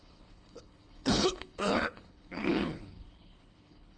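A man clearing his throat: three short bursts in quick succession about a second in, the first sharp and the loudest, the last falling in pitch.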